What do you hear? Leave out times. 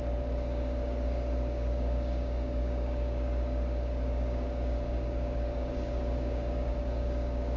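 JCB Hydradig 110W wheeled excavator's diesel engine and hydraulics running as a steady drone, heard from inside the cab while the boom is worked.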